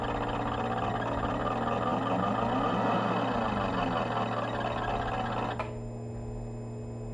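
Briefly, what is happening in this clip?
Stepper motor driven by computer-controlled pulses, whining as it turns the pointer, its pitch gliding up and down over and over as the step rate is raised and lowered, over a steady low hum.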